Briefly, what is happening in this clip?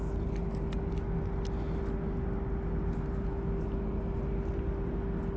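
Steady mechanical hum of ship machinery across the harbour: one constant droning tone over a low rumble.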